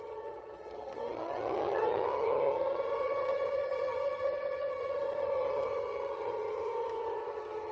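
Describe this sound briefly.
Several sirens wailing together in slow overlapping rises and falls.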